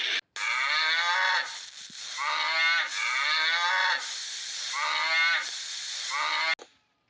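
Cattle mooing: a run of long, drawn-out moos, each bending down in pitch as it ends. It is preceded by a short even hiss in the first moment.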